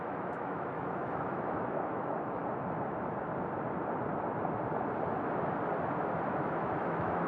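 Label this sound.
noise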